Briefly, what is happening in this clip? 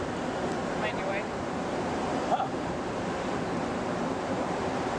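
Steady rushing noise of wind and sea on a cruise ship's open deck, with wind buffeting the microphone.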